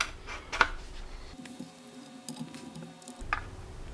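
Electrolytic filter capacitors being handled and their leads pushed into a printed circuit board: a few light clicks and small handling noises.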